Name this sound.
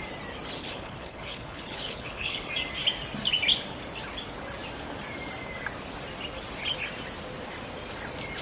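insects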